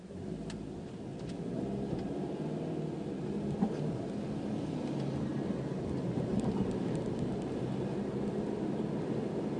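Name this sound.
car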